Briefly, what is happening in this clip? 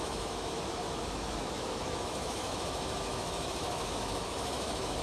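Mammut VM7 single-needle lockstitch quilting machine running steadily on a mill floor: an even mechanical running noise with a faint steady hum.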